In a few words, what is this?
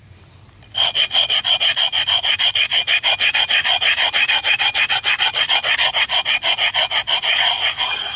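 hand saw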